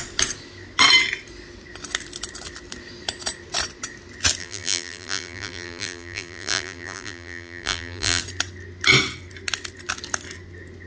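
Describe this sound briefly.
Steel knife and fork cutting through crunchy roast pork skin on a ceramic plate: crackling crunches and sharp clinks of metal against the plate.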